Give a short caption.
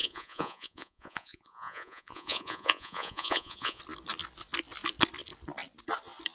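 A person chewing and crunching a mouthful of creamy noodles with a crispy topping, in close mouth sounds broken by a few short pauses between bites.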